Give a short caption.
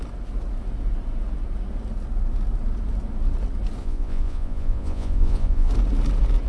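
Car driving over rutted, slushy snow and ice, heard from inside the cabin by a dashcam: a steady low road rumble with scattered knocks and crackles from the tyres on the ruts.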